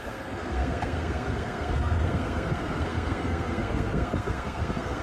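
Car interior noise while driving slowly: a low rumble of engine and tyres under a steady hiss, swelling slightly about two seconds in.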